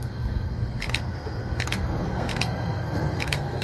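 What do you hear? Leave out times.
Ford Super Duty hi-rail pickup truck approaching slowly along the rails: a low steady hum with about eight sharp clicks at uneven intervals.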